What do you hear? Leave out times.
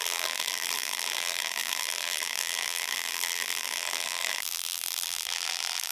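Electric angle grinder with an abrasive disc grinding a steel sword blank cut from a motorcycle disc brake rotor. It runs as a steady loud grinding.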